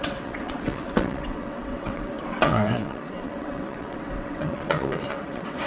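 Scattered metal clinks and taps as a steel caster bracket is worked into the bottom of a square-tube steel table leg.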